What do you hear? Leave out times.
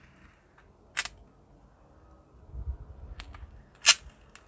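Handling noise from a hand-held phone and a hand on the planter: scattered sharp clicks and taps.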